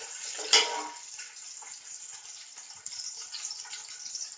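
Sliced onions and green chillies sizzling as they fry in hot oil in an aluminium pot, a steady hiss that swells briefly about half a second in.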